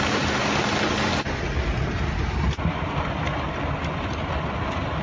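Heavy rain beating on a van's roof and windshield, a steady dense hiss over a low rumble. About one and a half seconds in, the sound changes abruptly to a quieter, deeper rain noise.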